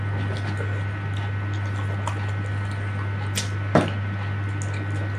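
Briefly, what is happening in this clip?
Eating by hand close to a clip-on microphone: fingers pulling duck meat off the bone and chewing, with soft wet squishes and scattered small clicks.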